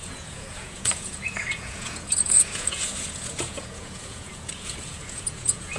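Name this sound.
bird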